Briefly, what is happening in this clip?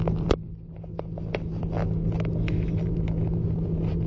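Class 153 diesel railcar running at speed, heard from its cab: a steady low drone from the underfloor diesel engine and the wheels on the rails.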